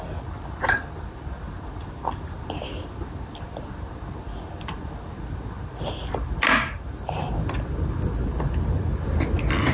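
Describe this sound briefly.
Toddler chewing and smacking her lips on braised chicken eaten off the bone by hand, with scattered small wet mouth clicks. One sharp click or tap.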